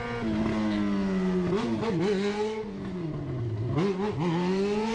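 Motorcycle engine running under the rider, its pitch rising and falling with the throttle, with quick wavering blips about two seconds in and again around four seconds, then rising near the end.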